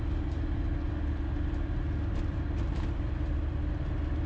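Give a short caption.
Comco Ikarus C42 ultralight's engine and propeller running steadily at low power while the aircraft taxis, heard from inside the cockpit.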